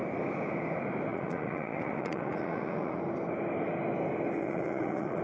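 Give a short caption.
Boeing 767 jet airliner rolling out on the runway after touchdown, spoilers up: a steady jet rush.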